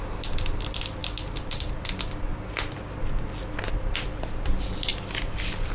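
Clear plastic shrink-wrap being peeled and pulled off a cardboard iPhone box: a quick run of sharp crinkles and crackles, the loudest about four seconds in.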